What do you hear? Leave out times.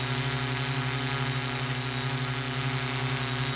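Steady hum of a hexacopter's electric motors and propellers, heard from the drone itself.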